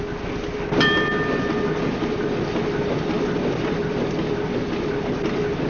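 Steam frigate's machinery running steadily aboard ship, a continuous mechanical din with a steady hum. About half a second in, a short ringing sound cuts in over it and fades within a second.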